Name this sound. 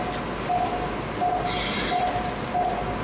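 patient monitor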